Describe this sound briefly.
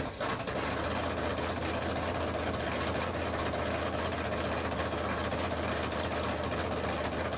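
Monster truck engine running as the truck creeps forward, a low steady drone under an even rushing noise.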